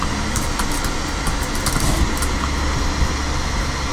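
Computer keyboard keystrokes, a scattered run of faint taps, over a low steady hum.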